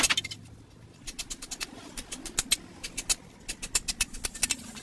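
Hammer blows on a steel punch knocking the rivets out of a truck drum-brake shoe to strip the old lining: sharp metallic strikes in quick runs of several blows, with short pauses between the runs.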